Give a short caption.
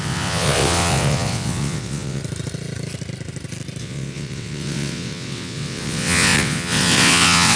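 Honda dirt bike engine revving up and down again and again as it is ridden across a field, its pitch rising and falling with each throttle change, with irregular bursts of noise over it.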